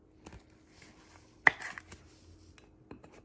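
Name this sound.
card pack wrapper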